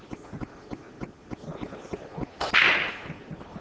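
Pool break shot: a sharp crack about two and a half seconds in as the cue ball smashes into the ten-ball rack, then the balls clicking and clattering as they scatter across the table.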